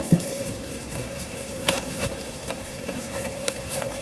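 A few faint clicks and scrapes from a screwdriver undoing a plastic screw in a BMW E46's plastic steering-column cover, over a steady faint hum.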